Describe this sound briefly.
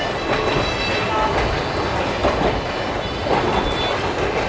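Locomotive-hauled passenger coach running along the track, heard from inside: a steady rumble of the running gear with occasional wheel clicks over the rail joints.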